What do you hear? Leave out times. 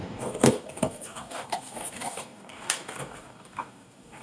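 Plastic takeout containers being handled and food tipped and shaken in a stainless steel mixing bowl under a clear plastic lid: irregular clicks, rattles and knocks of plastic on metal.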